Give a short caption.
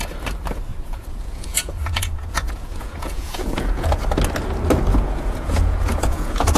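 Hands working car dash wiring and plastic trim: repeated sharp clicks, taps and rattles of connectors and plastic parts over a low rumble, as the aftermarket radio's wiring is connected and the radio is pushed back into the dash.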